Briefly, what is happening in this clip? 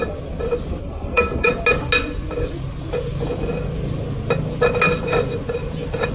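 Steel tools clinking and scraping against a cast-aluminium part as it is worked.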